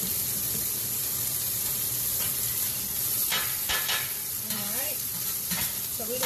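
Onions and bell peppers sizzling steadily in oil on a flat-top griddle pan, with a spatula stirring and turning them. Several sharp scrapes and knocks of the spatula on the pan come from about halfway through.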